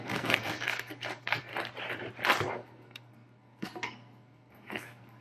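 Serrated bread knife sawing through the hard, crisp crust of a freshly baked no-knead loaf: a rapid run of crackling and crunching, with a louder crunch about two and a half seconds in, then a few scattered crackles.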